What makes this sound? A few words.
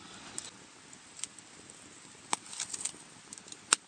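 water pouring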